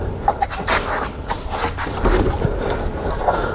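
Hands working a rubber serpentine belt back onto the engine's pulleys: irregular rubbing and scraping with scattered light clicks and knocks.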